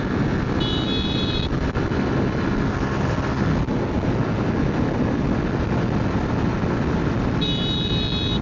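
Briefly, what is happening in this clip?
Motorcycle riding along a highway: steady engine and wind rush.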